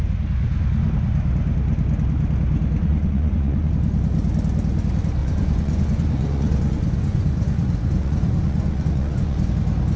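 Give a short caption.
Harley-Davidson FXRP's 1340cc Evolution V-twin engine running steadily as the motorcycle rolls through slow city traffic.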